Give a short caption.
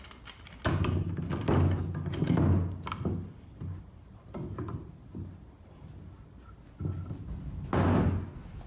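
Irregular knocks, clunks and scrapes of steel pipe clamps and hardwood pieces being handled on a wooden workbench.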